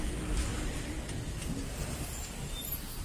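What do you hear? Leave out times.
Road traffic: a truck and cars passing slowly, with engines running and tyre noise on the road surface.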